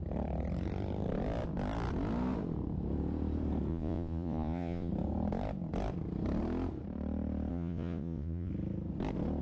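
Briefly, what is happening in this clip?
Yamaha Raptor 700R sport ATV's single-cylinder engine running along a dirt trail, its pitch rising and falling over and over as it revs and backs off. Frequent clicks, knocks and rattles from the machine and the rough trail run through it.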